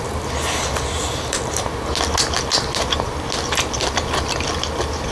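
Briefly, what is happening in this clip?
Close-up eating of steamed tiger prawns with their heads on. The biting and chewing come as scattered sharp crunches.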